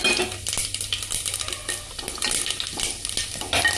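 Whole spices (fennel seeds, cardamom, cloves, cinnamon) crackling in hot ghee and oil in a stainless steel pressure cooker, with scattered clicks as a wooden spoon stirs them against the pot.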